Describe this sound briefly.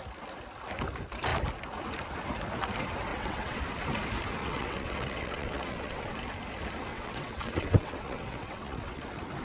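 Mountain bike riding on a rough trail: a steady rush of wind on the microphone and tyres rolling, with a few sharp knocks.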